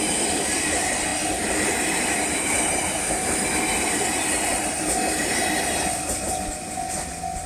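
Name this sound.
train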